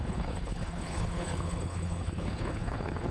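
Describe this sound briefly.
DJI Phantom 1 quadcopter's four propellers and motors running steadily and loudly, heard close from the aircraft itself as it lifts off and climbs.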